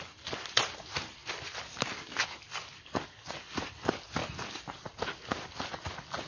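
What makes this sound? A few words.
footsteps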